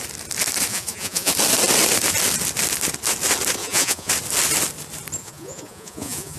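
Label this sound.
leaf rustling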